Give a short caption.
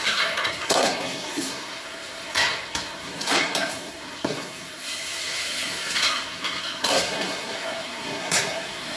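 Irregular knocks and clatter of plastic oil jugs being set down, pulled out and handled on the steel stand of an oil filling machine, a few of the knocks ringing briefly like metal.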